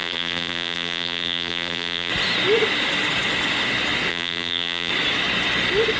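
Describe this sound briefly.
Jungle ambience of birds and other animal calls.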